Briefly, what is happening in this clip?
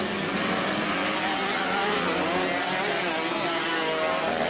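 A pack of motocross bikes revving at the starting gate, their engine notes wavering against each other.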